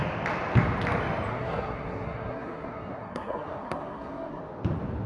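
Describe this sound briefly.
Table tennis balls clicking on tables and bats, irregular scattered hits over a murmur of voices in a large hall.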